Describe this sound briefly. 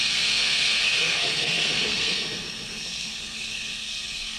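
Vinyl record of a steam locomotive played back through speakers: a short steam whistle blast.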